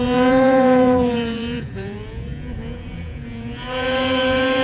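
Two-stroke mountain snowmobile engine held at high revs while the sled ploughs through deep powder on a steep sidehill. The pitch is high and steady, eases off around two seconds in, then climbs back to full revs near the end.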